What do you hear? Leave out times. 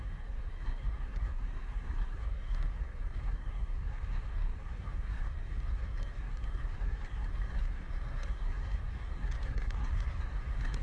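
BMW K1100LT motorcycle riding at highway speed: a steady low wind rumble on the microphone over the bike's inline-four engine and road noise.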